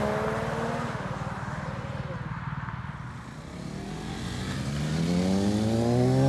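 A BMW Z4 convertible drives past with a steady engine note that fades away. Then, about halfway through, a sport motorcycle accelerates hard, its engine pitch rising steadily and growing louder toward the end.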